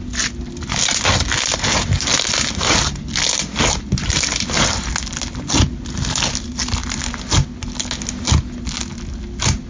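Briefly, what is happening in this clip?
White-glue slushy floam slime full of hard plastic slushy beads, kneaded and pressed by hand.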